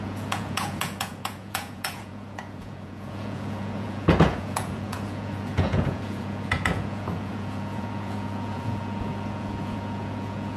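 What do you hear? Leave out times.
A utensil stirring thick spinach-and-meat curry in a metal frying pan, with irregular clinks and scrapes against the pan. A steady low hum runs underneath.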